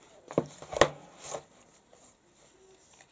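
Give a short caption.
Hands handling a magazine on a wooden desk.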